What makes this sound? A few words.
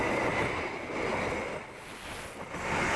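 train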